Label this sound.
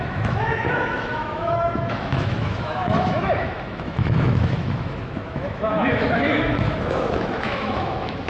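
futsal ball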